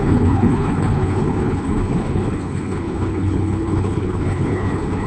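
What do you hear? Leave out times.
Engine of a small open farm vehicle running steadily under load as it churns through deep mud, growing gradually fainter as it pulls away.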